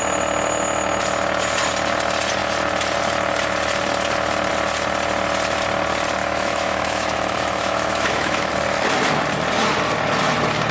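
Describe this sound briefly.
Machinery of a waste-processing line running steadily, a hum of several held tones.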